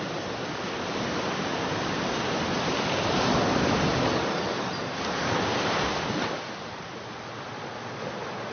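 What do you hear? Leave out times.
Ocean waves washing on a sandy shore: a steady rushing that swells into two long surges and eases off between them, with a few faint high chirps.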